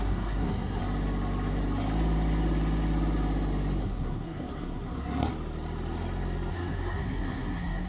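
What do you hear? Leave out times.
Kubota compact tractor's diesel engine running steadily under varying load.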